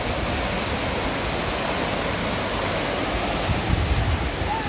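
Jordan River rushing over shallow rapids: a steady hiss of white water. About four seconds in there is a brief low rumble.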